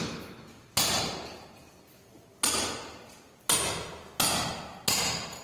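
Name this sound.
hammer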